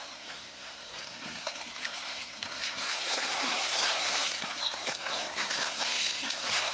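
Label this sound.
dog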